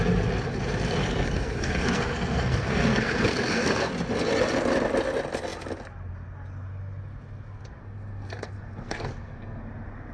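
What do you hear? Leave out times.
Vehicle and street noise: a low engine hum.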